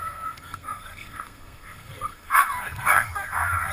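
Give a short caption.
A team of sled dogs yelping and howling together in a dense chorus of wavering cries, the excited noise of dogs harnessed and eager to run.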